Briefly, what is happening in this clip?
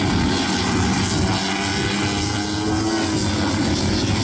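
Racing motorcycle engines running hard on the circuit, their pitch rising and falling as they pass.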